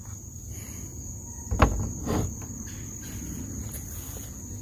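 Steady, high-pitched insect trill running without a break, with two knocks about half a second apart roughly two seconds in.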